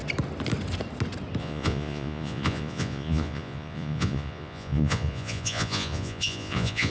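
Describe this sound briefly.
A basketball dribbled on an outdoor hard court, sharp irregular bounces throughout, mixed with players' running footsteps.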